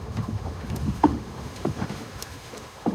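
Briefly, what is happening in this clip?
A paddle being worked through the water of a small hand-paddled boat.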